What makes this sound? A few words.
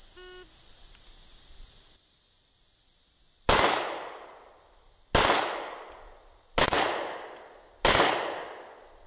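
pistol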